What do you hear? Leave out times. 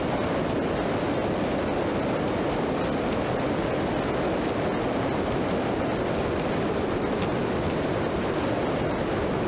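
High-performance powerboat running at speed, heard from on board. Its engines, the rushing wind and the hull through the water blend into one steady, loud rush with no let-up.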